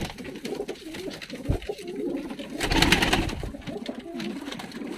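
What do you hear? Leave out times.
Domestic pigeons cooing.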